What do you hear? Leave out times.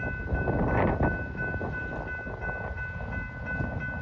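Freight train of tank cars rolling slowly past, wheels and couplers giving a steady low rumble with occasional clacks and knocks. A steady high-pitched tone runs underneath.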